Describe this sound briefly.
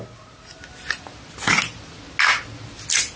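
Tin box and plastic case being handled and lifted off a glass dish.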